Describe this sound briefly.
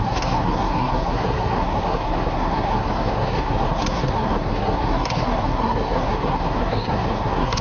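Safari truck's engine running steadily, a constant low hum, with a few faint short high ticks scattered over it.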